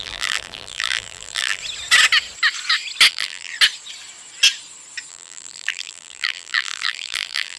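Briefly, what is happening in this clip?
Recorded cinnamon bittern calls played as a hunting lure: bursts of rapid, sharp, staccato notes repeating throughout, over a steady high tone.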